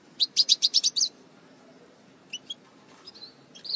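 European goldfinch chirping: a quick run of about eight high chirps within the first second and a half, then a few scattered chirps.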